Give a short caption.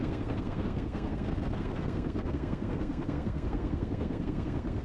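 Bell UH-1 'Huey' helicopter in flight, heard from inside the cabin: a steady, loud noise from the turbine and two-bladed rotor, with wind buffeting the microphone.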